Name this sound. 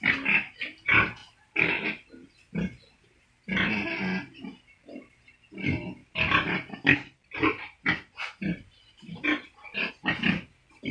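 pig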